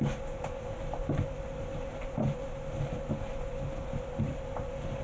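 Hands kneading empanada dough on a floured stone countertop, with dull thumps about once a second as the dough is pressed down. A steady hum runs underneath.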